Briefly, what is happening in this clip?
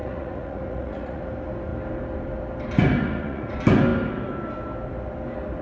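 Anyang 25 kJ CNC hydraulic forging hammer striking the workpiece.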